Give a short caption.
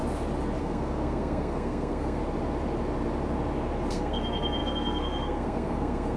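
A 2011 New Flyer D60LFR articulated diesel bus under way, heard from inside.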